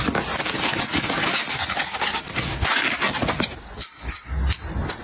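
Packing tape being peeled and torn off a cardboard parcel, with crackling and rustling of tape and cardboard. About four seconds in come a few sharp clinks of crystal glass, each with a brief high ring.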